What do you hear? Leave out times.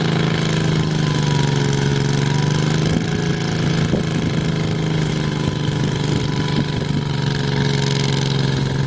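Garden tractor engine running hard under load while pulling a weight sled.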